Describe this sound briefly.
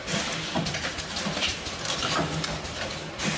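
A DPP-350B automatic button battery packaging machine running.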